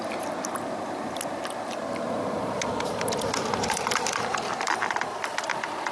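Shallow river water splashing and lapping around bare feet over a steady rush of water. It is joined about halfway through by a run of sharp crackling clicks.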